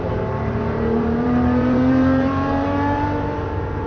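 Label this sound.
race car engine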